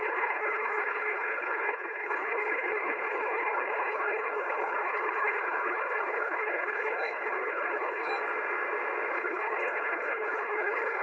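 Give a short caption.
AOR AR-8600 communications receiver in lower sideband on the 80-metre band, playing steady band noise with faint whistles from carriers as the dial is tuned slowly upward.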